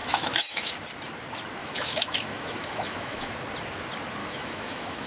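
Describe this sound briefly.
Scattered light clicks and knocks from handling a cordless drill against bamboo poles, over the steady hiss of flowing river water.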